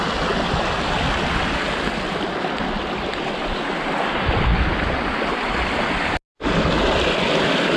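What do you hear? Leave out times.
Shallow mountain stream running over rocks, an even rushing, with an unsteady low rumble of wind on the microphone.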